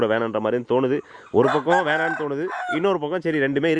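A rooster crows once, a single long call that swoops up and holds for about a second and a half, starting about one and a half seconds in.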